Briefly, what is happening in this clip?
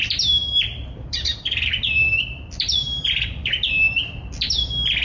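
Caged songbirds of the kind Vietnamese keepers call sâu đầu đỏ singing against each other.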